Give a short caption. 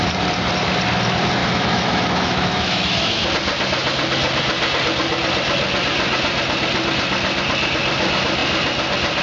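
Keck-Gonnerman steam traction engine running under belt load, driving a sawmill, a steady mechanical din.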